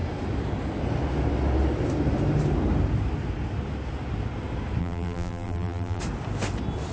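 Steady low rumbling background noise with hiss, and a few faint clicks.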